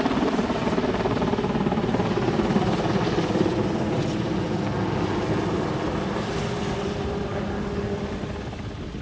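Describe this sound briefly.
Super Puma twin-turbine transport helicopter flying a display pass.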